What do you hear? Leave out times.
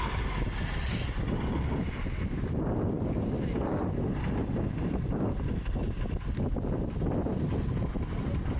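OT-64 SKOT 8x8 fire truck's V8 diesel engine running steadily under load as the heavy vehicle crawls off-road over sand mounds, with a deep rumble.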